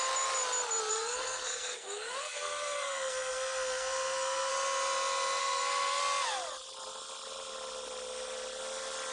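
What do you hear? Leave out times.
Cat D6R2 bulldozer working under load: a steady, high mechanical whine over engine and track noise.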